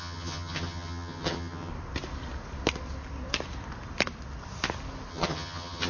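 Footsteps on a hard surface at a walking pace, about one and a half steps a second, over a steady deep rumble.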